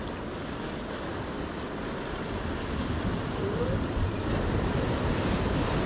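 Ocean surf breaking and washing over the rocks of a jetty, with wind buffeting the microphone. The wash grows a little louder about halfway through as a bigger wave comes in.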